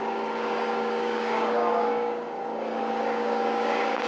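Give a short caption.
R46 subway train slowing to a stop alongside the platform, with a steady mix of whining tones.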